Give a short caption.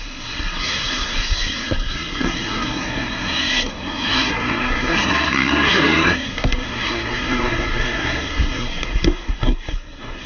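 KTM 250 SX two-stroke dirt bike engine revving up and down under racing throttle, its pitch rising and falling in repeated surges, with sharp knocks and clatter now and then.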